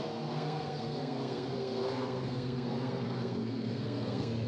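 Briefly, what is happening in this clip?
Several demolition-derby cars' engines running and revving together, their pitches rising and falling over one another as the cars accelerate and slow in the arena.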